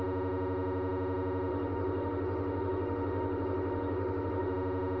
Sound effects > Other mechanisms, engines, machines
This sound is great for train simulators!